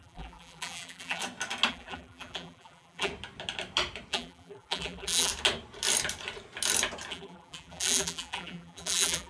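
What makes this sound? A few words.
ratchet wrench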